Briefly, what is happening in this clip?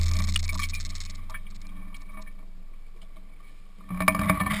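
An elephant browsing: its trunk tears at honey locust branches and grass, giving spells of loud rustling, scraping and snapping over a steady low hum.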